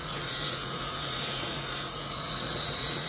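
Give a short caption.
Bench grinder running with a steady motor hum while a cut piece of buffalo horn is pressed against its stone wheel to round it, a continuous rasping grind that eases off briefly a few times.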